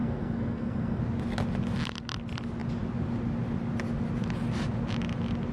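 Fanimation Palisade dual-head ceiling fan running: a steady low hum under a constant wash of moving air. A cluster of brief scrapes and clicks comes about two seconds in, with a few more a couple of seconds later.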